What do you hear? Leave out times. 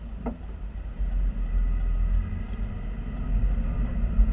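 Car interior road noise: a low engine and tyre rumble heard from inside the cabin while driving.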